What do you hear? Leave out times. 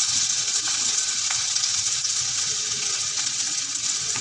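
Sliced onions sizzling as they drop into hot oil in an aluminium pot, a steady high frying hiss as they begin to brown.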